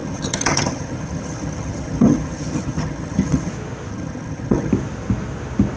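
Handling noise: irregular knocks and bumps as things are moved around close to the microphone, with one sharp thump about two seconds in and crinkly rustles about half a second in and near the end.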